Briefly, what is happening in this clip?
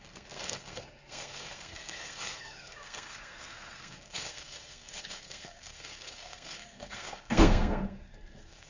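Plastic courier mailer and thin plastic bag crinkling and rustling in irregular bursts as they are torn open and pulled off a small box, with a few sharp ticks.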